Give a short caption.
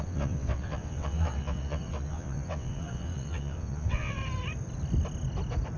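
Insects chirping in a steady, even pulse of high chirps over a low outdoor rumble.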